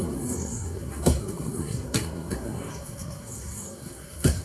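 A football kicked on a garden lawn: two sharp thuds, about a second in and again near the end, with a couple of lighter knocks between, over outdoor background with faint high chirping.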